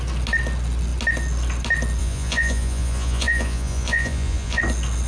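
Radio-control transmitter trim switch being clicked step by step, eight times about every two-thirds of a second. Each click is followed by a short high beep, the transmitter's trim-step tone.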